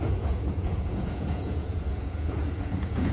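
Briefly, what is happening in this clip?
Electric commuter train running along the track, heard inside the driver's cab.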